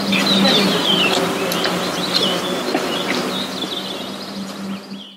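Outdoor ambience of small birds chirping over a steady low hum, fading down and cutting to silence about five seconds in.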